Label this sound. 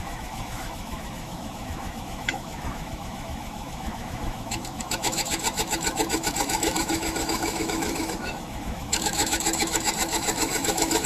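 wood lathe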